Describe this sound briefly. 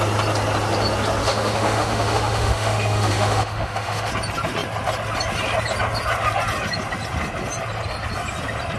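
Heavy earthmoving machinery running.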